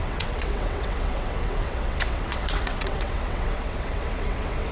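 A few sharp computer keyboard and mouse clicks, with a quick cluster a little past the middle, over a steady low background hum.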